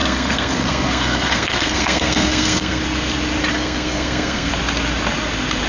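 Mountain bikes rolling past on a dirt trail: a cluster of clicks and rattles from the bikes about one and a half to two and a half seconds in, with a few scattered ticks afterwards over a low steady background.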